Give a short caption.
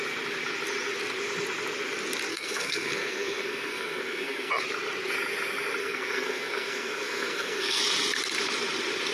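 Dry leaf litter crackling and rustling now and then as macaques shift about on it, over a steady outdoor background hiss.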